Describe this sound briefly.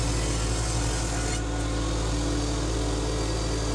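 A jointer running with a steady machine hum.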